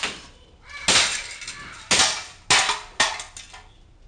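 Five sharp cracks from a WE Sig 226 gas blowback airsoft pistol being fired, each dying away quickly; the last three come in quick succession.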